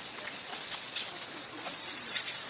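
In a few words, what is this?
cicada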